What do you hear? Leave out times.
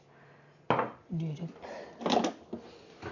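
Spelt grains poured from a small glass bowl into a Thermomix TM6's stainless steel mixing bowl.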